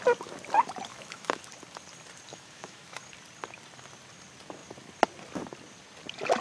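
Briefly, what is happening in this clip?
Paddling a kayak on a quiet creek.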